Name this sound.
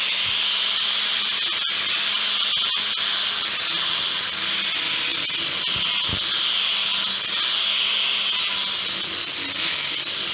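hammer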